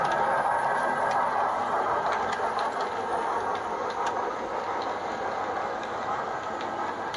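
H0-scale model train of double-deck coaches rolling steadily along the track, with a few faint clicks over the rails. The sound slowly fades as the train runs into the tunnel.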